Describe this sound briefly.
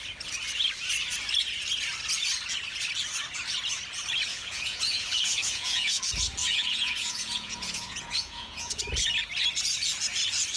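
A crowd of caged budgerigars chattering and chirping nonstop in a dense, overlapping mass of rapid calls.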